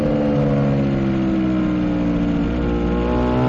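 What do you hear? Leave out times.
Ducati V4R's V4 engine heard onboard at racing speed.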